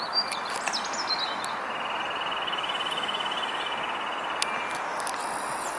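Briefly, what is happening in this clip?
Songbirds chirping and singing over a steady rushing background noise.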